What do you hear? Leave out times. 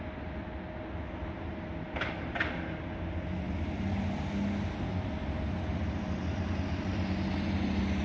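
Boeing 757 freighter's jet engines at takeoff power during the takeoff roll.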